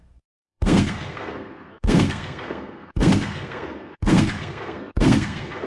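Five 9mm pistol shots from a 3-inch-barrel Sig Sauer P938 firing subsonic 147-grain Winchester Ranger T hollowpoints, spaced about a second apart. Each shot's echo dies away and is cut short by the next.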